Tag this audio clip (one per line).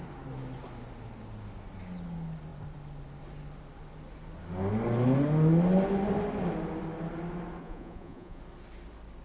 accelerate
accelerating
acceleration
ambience
atmosphere
automotive
car
city
engine
fast
Ferrari
field-recording
France
Lamborghini
motor
Nanterre
Porsche
race
racer
racing
road
speed
sports-car
street
supercar
town